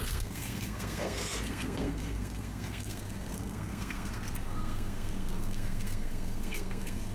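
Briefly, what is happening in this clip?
Close-miked eating: chewing a bite of puffed, deep-fried luchi (puri).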